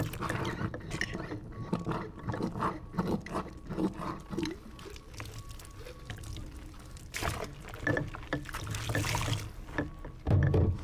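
Soapy water pouring and splashing as glass mason jars are washed by hand with a cloth in a stainless steel sink, with small clinks of glass throughout. Near the end there is a loud knock as a jar is set down in the sink.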